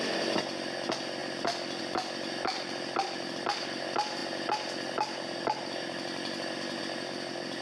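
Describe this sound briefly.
Two-stroke chainsaw cutting the felling notch, its pitch wavering under load.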